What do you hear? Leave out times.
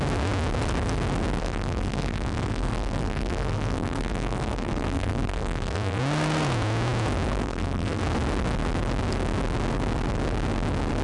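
Motorcycle engine and heavy wind rush on an onboard camera's microphone, very loud throughout.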